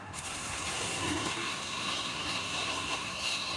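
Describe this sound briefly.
Wood lathe running with a hand-held turning chisel cutting into the spinning wooden blank: a continuous scraping hiss of shavings over the lathe's steady low hum. The cutting swells and eases as the tool is pressed and lifted, dropping out briefly several times.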